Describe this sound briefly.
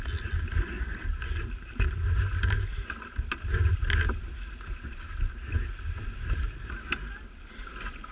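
A small fibreglass trailer-sailer yacht under sail: water rushing along the hull and wind buffeting the deck-mounted microphone in a gusting rumble, with scattered knocks and slaps from waves against the hull.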